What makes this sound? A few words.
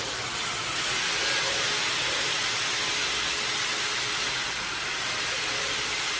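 running water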